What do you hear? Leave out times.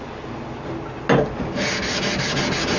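Steel on a wet 1000-grit Japanese waterstone: a kanna plane blade is ground back and forth across the stone on its main bevel, taking off the old double bevel. The rubbing comes in three long runs of steady strokes, broken by two short pauses with a few sharp clicks as the blade or a block is set down.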